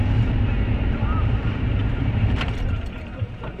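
Low, steady engine and road rumble heard from inside a car's cabin as it drives slowly through traffic, easing a little near the end.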